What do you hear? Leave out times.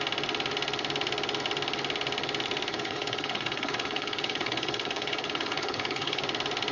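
A steady mechanical whirring with a constant hum of several tones, unchanging throughout.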